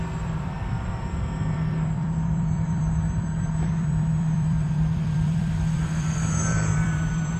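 Brushless electric motor (Suppo 2204/14) and small propeller of a radio-controlled foam plane whining in flight. It grows loudest and shifts in pitch as the plane passes close about six and a half seconds in, over a steady low rumble.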